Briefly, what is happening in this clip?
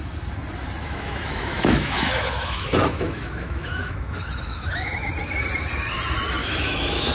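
ARRMA Mojave 4S RC short course truck's brushless electric motor whining up and down in pitch as the truck speeds up and slows.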